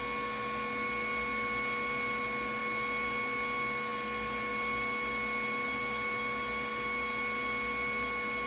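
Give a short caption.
Glowforge Plus laser cutter running a cut job: a steady machine hum with a constant whine.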